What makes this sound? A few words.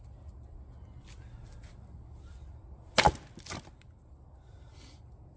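splitting axe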